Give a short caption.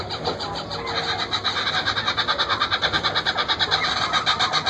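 Indian ringneck parakeet chicks begging with a rapid pulsing call while the parent feeds them.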